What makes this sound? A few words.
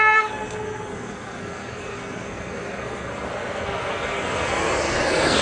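train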